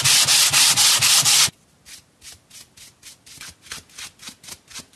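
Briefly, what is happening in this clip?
Hand sanding of a wooden plane body with 80-grit sandpaper on a sanding block.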